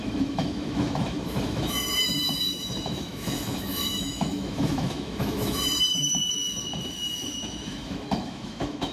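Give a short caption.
Thameslink Class 700 electric multiple unit running along the platform.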